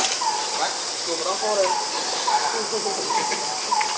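Macaque mother and nursing infant giving short, soft squeaky calls, several a second, each rising and then falling in pitch. A steady high insect buzz runs underneath.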